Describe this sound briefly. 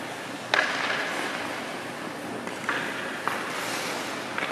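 Ice hockey practice sounds: sharp cracks of a stick striking pucks and pucks hitting the goalie's pads, with skate blades scraping the ice in between, and indistinct voices.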